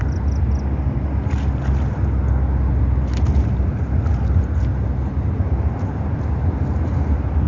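Steady low outdoor rumble, with a few faint knocks and a light splash as a landed fish is scooped out of shallow pond water in a plastic bag. Small high chirps come briefly near the start and again near the end.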